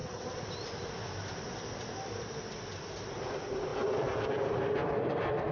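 Outdoor background noise with a steady engine drone that grows louder about four seconds in.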